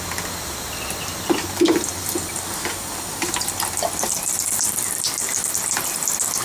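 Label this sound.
water splashing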